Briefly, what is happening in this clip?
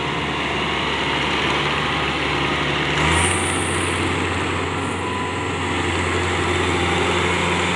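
Kubota KAR75 rice combine harvester's diesel engine running steadily.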